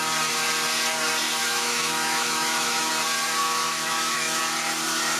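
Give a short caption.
A machine motor running steadily with a hum and hiss.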